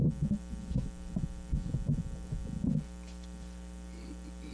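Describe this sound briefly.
Steady mains hum throughout.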